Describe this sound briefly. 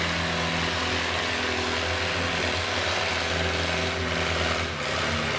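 Farmall tractor engine running steadily under load as it pulls a weight-transfer sled down a dirt pulling track.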